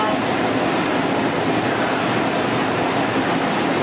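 Shop space heater running with a steady, even rushing noise and a high hiss.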